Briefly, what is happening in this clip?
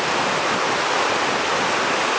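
Steady rushing of a river in spate: fast, muddy floodwater churning over its bed and banks, an even, unbroken wash of water noise.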